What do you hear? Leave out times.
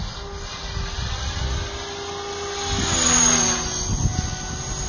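500-size radio-controlled helicopter flying aerobatics: steady high whine of its motor and rotors.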